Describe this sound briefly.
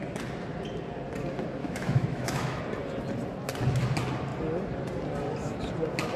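Badminton play on a gym court: frequent sharp racket-on-shuttlecock hits and short high squeaks of court shoes on the sports floor, over a steady murmur of voices and play from other courts in a large hall.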